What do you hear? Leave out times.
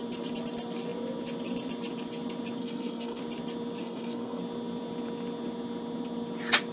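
A thread tap being turned into a screw hole on an outboard's fuel pump mounting.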